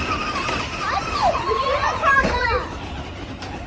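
Children's high-pitched voices calling out and squealing, loudest in the middle, over steady background noise.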